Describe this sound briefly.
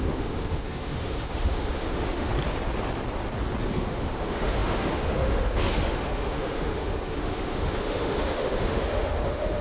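Thunderstorm.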